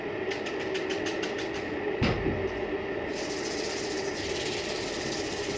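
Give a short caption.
A steady machine hum.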